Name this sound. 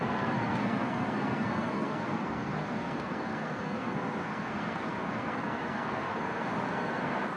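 crosswalk signal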